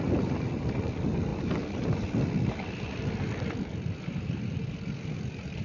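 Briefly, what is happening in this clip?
Wind buffeting the microphone of a phone carried on a moving mountain bike, with tyre noise on a dirt trail.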